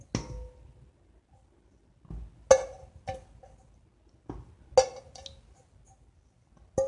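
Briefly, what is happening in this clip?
Boiled potato wedges set by hand one at a time into an aluminium baking pan, each landing as a soft knock or a short metallic clink from the pan.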